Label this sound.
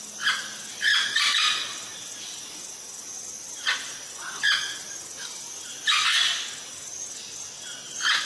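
parrot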